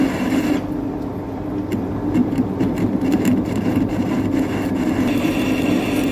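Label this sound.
lathe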